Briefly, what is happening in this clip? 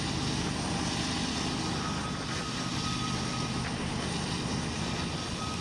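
Diesel locomotives hauling a CSX freight train, running as they come round a curve and pass close by: a steady engine drone over the rumble of the train.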